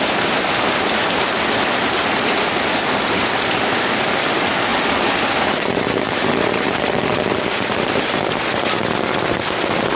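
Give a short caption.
Monsoon rain falling steadily on garden plants and the ground, a continuous hiss of drops.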